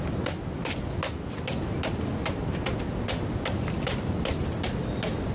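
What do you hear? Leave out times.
Curved machete chopping a banana stem against a wooden log.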